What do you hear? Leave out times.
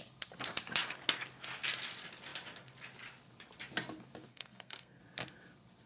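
Clear protective plastic film being peeled off a tablet screen and handled, crinkling and crackling in several bursts with short pauses between them.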